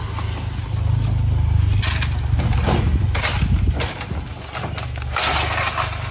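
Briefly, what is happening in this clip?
Large rain tree log being pushed and levered up wooden plank ramps onto a truck.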